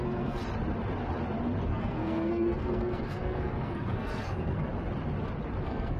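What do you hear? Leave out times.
The drift truck's Ford 5.0 V8 running hard under wind buffeting the hood-mounted camera's microphone.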